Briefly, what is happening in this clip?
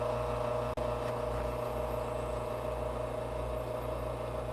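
A few clicks and knocks as the portafilter is handled at the espresso machine.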